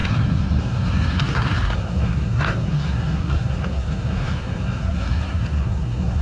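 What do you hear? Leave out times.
Blackberry canes and leaves rustling and crackling as they are handled.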